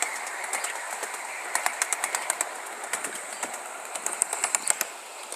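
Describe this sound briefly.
1-inch-scale ride-on miniature train rolling along its track.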